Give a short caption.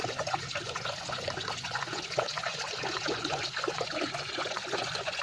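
A jet of water from a PVC pipe pouring and splashing steadily into a water-filled fountain basin.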